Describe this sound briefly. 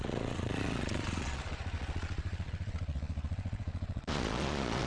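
Off-road motorcycle engines running.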